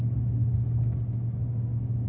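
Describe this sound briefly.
Steady low rumble of engine and tyre noise heard inside a car cruising at highway speed.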